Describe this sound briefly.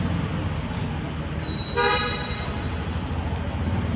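Steady low outdoor rumble of traffic.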